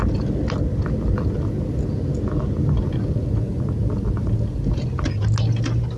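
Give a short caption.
Car cabin noise while driving: a steady low rumble of engine and tyres on the road.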